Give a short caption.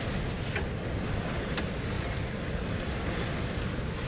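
Strong wind buffeting the microphone and water rushing along a sailing yacht under way, a steady rumbling roar of wind and sea, with a few brief sharp knocks or slaps.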